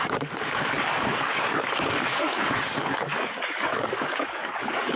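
Water splashing and sloshing continuously, from wading through shallow water; the deeper sloshing eases off a few seconds in.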